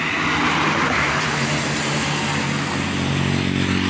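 Road vehicles on the move: a rush of passing tyre and engine noise about a second in, then an approaching vehicle's engine hum growing louder, until the sound cuts off abruptly near the end.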